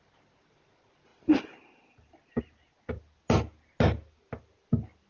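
A baby's hand knocking on wooden furniture: about seven sharp, irregular knocks over three or four seconds, the loudest in the middle. A short breathy sound follows near the end.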